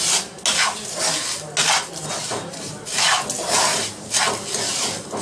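Wooden spatula scraping and stirring dry granulated sugar around a frying pan in repeated strokes, about one a second. The sugar is dry and grainy, being heated for caramel.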